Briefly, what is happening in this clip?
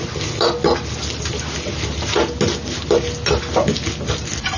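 Metal fork clinking against a glass mixing bowl while stirring a chunky mix of egg, grated cheese and chopped vegetables.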